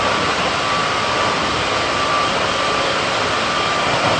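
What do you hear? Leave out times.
Keikyu 1700 series electric train running at speed, heard from inside the car.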